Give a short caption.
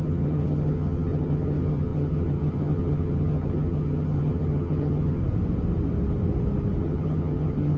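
Airbus A320 cabin noise heard from a window seat by the wing: a loud, steady rumble of engines and rushing air during the descent.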